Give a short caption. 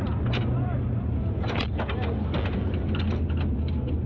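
A vehicle engine idling nearby, a steady low rumble, with scattered clicks and knocks over it.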